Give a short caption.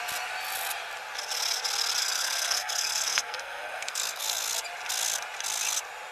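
A blade scraping the cut edge of a black plastic ring.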